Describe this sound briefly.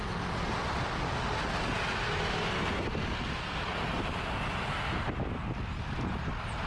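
Road traffic around a moving fixed-gear bicycle, with wind buffeting the microphone.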